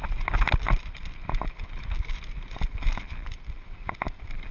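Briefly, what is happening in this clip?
Mountain bike clattering over a rough dirt downhill trail: a steady rattle of the bike with sharp knocks from bumps.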